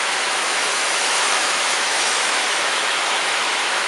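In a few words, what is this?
rain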